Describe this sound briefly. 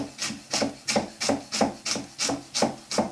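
Chef's knife finely shredding Savoy cabbage on a wooden chopping board.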